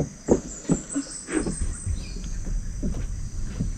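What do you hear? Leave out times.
Forest insects shrilling steadily at a high pitch.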